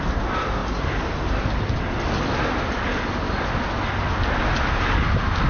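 Wind buffeting the microphone of a camera on a moving bicycle: a steady low rumble, with the hiss of riding on a paved path and street traffic beneath it.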